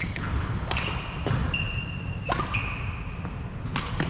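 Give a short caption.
Badminton rally.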